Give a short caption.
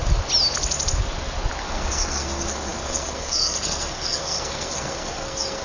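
Small woodland birds chirping and singing, a steady run of short, high, quick notes and little trills.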